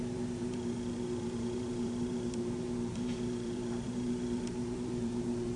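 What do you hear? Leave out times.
Steady droning hum of a truck engine held at a raised idle to drive the hydraulic knuckle-boom crane, with a few faint clicks and brief thin high whines over it, heard through a window.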